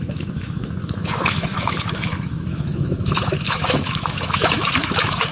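A hooked hampala thrashing and splashing at the water surface beside the boat as it is played in, the splashing getting busier in the second half.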